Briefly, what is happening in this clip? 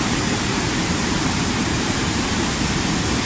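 Swollen river in flood rushing past in a torrent: a steady, even rush of churning water.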